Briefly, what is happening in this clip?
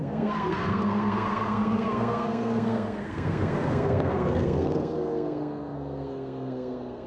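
BMW E92 3 Series engines: one car accelerating hard, its revs climbing in pulls.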